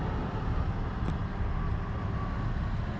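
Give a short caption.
A vehicle engine running with a steady low rumble and a faint, slightly drifting hum.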